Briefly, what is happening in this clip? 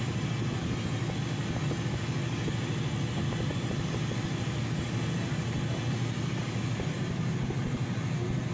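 2009 NABI 40-SFW transit bus's Caterpillar C13 ACERT diesel engine, with its ZF Ecomat six-speed automatic, running under way, heard from aboard the bus: a steady, loud low drone.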